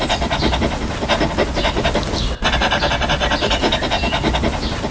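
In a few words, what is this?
dog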